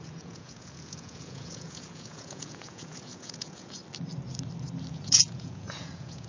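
Aluminum–sulfur–sand thermite still reacting after ignition, crackling with rapid small ticks as the molten silicon product bubbles. A single sharp snap stands out about five seconds in, with a fainter one just after.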